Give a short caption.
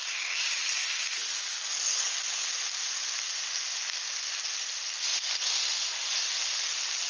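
Chicken and lamb fat sizzling steadily on a hot stone slab.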